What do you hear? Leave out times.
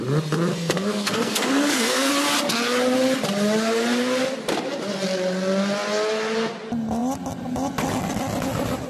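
Several different tuned cars revving and accelerating one after another, their engine notes rising and falling.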